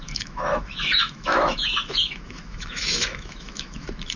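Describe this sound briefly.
Chickens clucking, with a few sharp clicks and knocks in between.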